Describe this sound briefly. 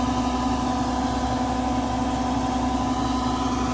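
Rice combine harvester running steadily with a constant hum while it unloads threshed paddy through its grain auger spout.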